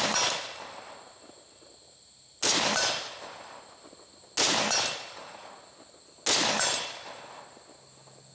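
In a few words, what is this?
rifle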